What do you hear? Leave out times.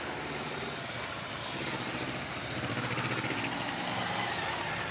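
A procession of trikes and motorcycles riding slowly past one after another, their engines running at low speed. The engine noise overlaps continuously and swells and fades gently as each machine goes by.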